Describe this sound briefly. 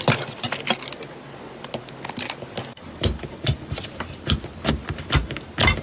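Hands kneading and squeezing a large mass of fluffy slime in a glass bowl, giving dense crackling and popping.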